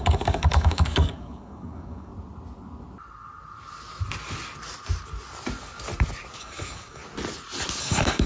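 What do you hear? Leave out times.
Typing on a mechanical keyboard: runs of key clicks in bursts with short pauses.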